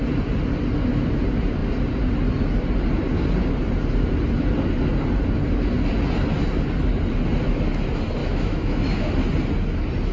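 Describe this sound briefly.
An R160 subway car pulling out of the station and picking up speed into the tunnel, heard from inside the car. A steady low hum and the running noise of the wheels on the track slowly grow louder.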